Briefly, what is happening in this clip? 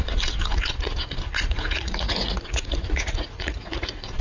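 Someone chewing and biting sweet-spicy braised chicken feet close to the microphone: a steady run of wet clicks and smacks over a low rumble.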